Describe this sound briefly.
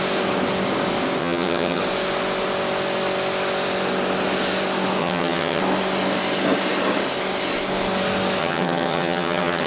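Pressure washer running: a steady motor hum under the hiss of the water jet blasting caked mud off a car's body panels.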